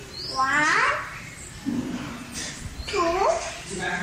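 Two high, gliding meow-like calls, one about a second in and a second, lower one about three seconds in.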